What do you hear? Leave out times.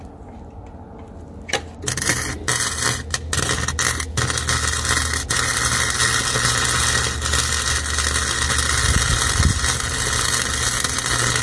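Electric arc welder laying a bead on the steel ball-hitch mount.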